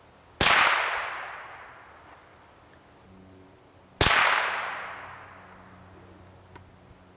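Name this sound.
rifle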